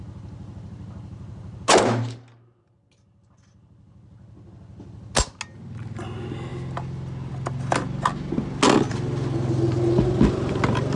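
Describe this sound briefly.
Mak 90 AK-pattern semi-automatic rifle firing four single 7.62×39 shots at uneven intervals; the rifle has been failing to feed and cycle reliably.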